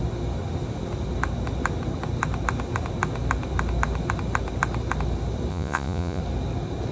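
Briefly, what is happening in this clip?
Light plastic clicks from an Eppendorf multichannel pipette's plunger as it is worked up and down over a strip of PCR tubes.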